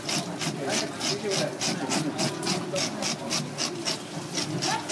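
A wooden-backed fish scaler scraping the scales off a large golden pomfret's skin in quick, even rasping strokes, a little over three a second.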